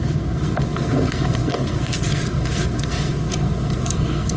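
Stack of baseball cards being handled and flipped through: a sharp click of card stock right at the start, another just under a second in, then scattered light ticks and soft slides.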